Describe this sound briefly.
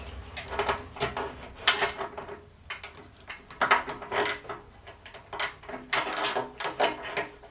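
Irregular clicks, knocks and light rattles of a Harley-Davidson Road King's fuel pump assembly being fed by hand into the fuel tank opening, its plastic and metal parts bumping against the tank.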